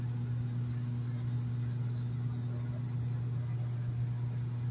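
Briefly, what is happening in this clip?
Airliner engines at takeoff power heard from inside the cabin: a steady low drone.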